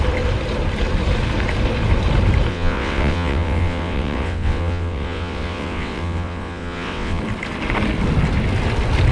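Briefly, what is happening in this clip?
Wind rushing over the camera microphone and mountain bike tyres rolling over a dirt trail, with frequent small rattles and knocks from the bike over rough ground.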